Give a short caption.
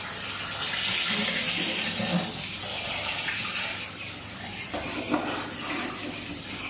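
Tap water running into a plastic basin and splashing, with hands swishing pieces of cassava in the water to rinse them.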